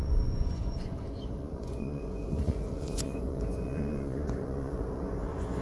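Steady low rumble of a car driving, heard from inside the cabin, with a single sharp click about three seconds in.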